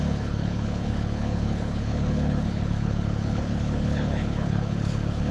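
Steady low hum inside a taxi cab, the engine idling with no change in pitch.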